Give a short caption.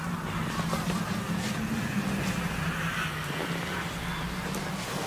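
Low, steady rumbling drone from the film's soundtrack, an ominous sound-design bed with a faint hiss above it.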